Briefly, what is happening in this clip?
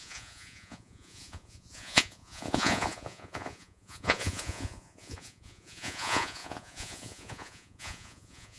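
Paper rustling as a glossy partwork magazine is handled and its pages are turned, in several short bursts, with a few small clicks of handling on the table.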